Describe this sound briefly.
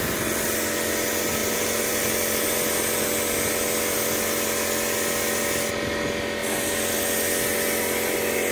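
Air-powered gravity-feed spray gun hissing as it sprays paint, over the steady hum of an air compressor running.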